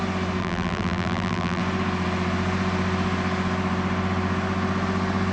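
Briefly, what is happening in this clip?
Farm tractor's diesel engine running steadily under load while pulling a disc harrow.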